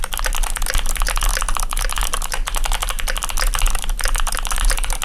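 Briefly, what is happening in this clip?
Fast, continuous typing on a Glorious GMMK PRO mechanical keyboard with lubed Kailh Speed Bronze clicky switches, an aluminium plate and PBT keycaps.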